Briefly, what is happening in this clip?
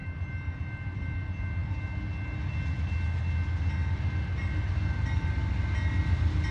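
Railroad crossing bell ringing steadily at an active level crossing.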